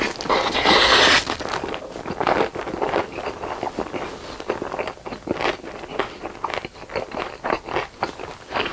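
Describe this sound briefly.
Close-miked eating: noodles slurped in long, wet pulls and chewed.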